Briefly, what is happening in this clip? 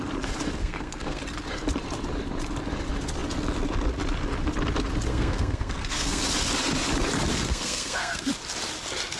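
Mountain bike rolling down a rocky trail: a steady rumble of tyres over rock, with the bike and handlebar-mounted camera rattling.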